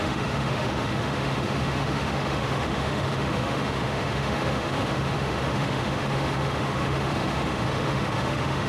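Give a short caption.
Helicopter in cruise flight heard from inside the cabin: a loud, steady drone with a low hum and thin, faint high whining tones, unchanging throughout.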